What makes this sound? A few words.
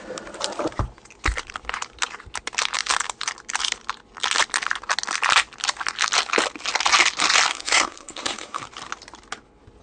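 foil wrapper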